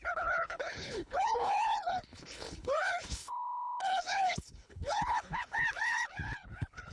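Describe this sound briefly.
Excited, jubilant shouting and yelling from men celebrating.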